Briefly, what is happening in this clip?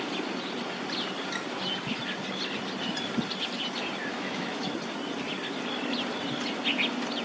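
Small birds chirping in many short, high calls, scattered irregularly, over a steady background hiss.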